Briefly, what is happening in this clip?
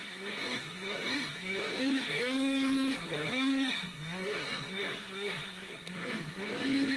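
Polaris RMK mountain snowmobile's two-stroke engine revving up and down over and over as it works through deep powder.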